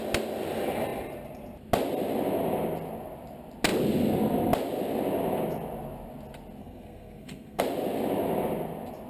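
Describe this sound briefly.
Gunshots echoing in an indoor firing range.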